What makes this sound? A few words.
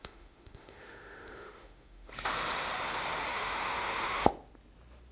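mouth atomizer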